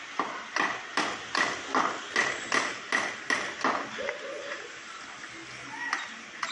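A run of about ten sharp clicks, evenly spaced at a bit under three a second, starting about half a second in and stopping a little past the middle.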